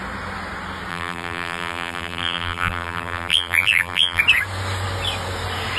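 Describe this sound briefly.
Red-whiskered bulbul singing.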